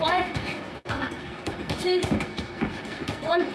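Soft, repeated taps of a football being touched with the feet on artificial turf, with faint voices in the background.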